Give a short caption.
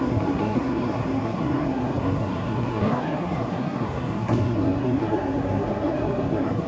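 Steel rolling mill for rebar running: a continuous mechanical din from the rolling stands and roller tables.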